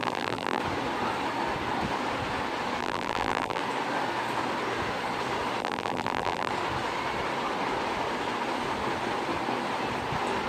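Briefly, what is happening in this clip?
Steady, even rushing noise with no breaks or rhythm.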